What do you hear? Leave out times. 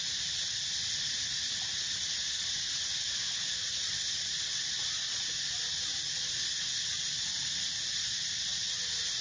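Steady, high-pitched drone of a tropical forest insect chorus, several shrill layers holding unchanged throughout.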